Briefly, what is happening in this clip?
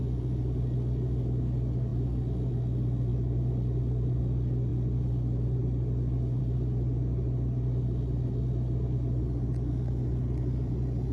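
De Havilland Dash 8-100 twin turboprop engines and propellers giving a loud, steady drone with a strong low hum, unchanging in pitch and level.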